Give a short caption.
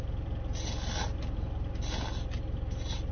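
A truck's engine idling steadily, heard from inside the cab, with repeated short noodle slurps and chewing noises over it.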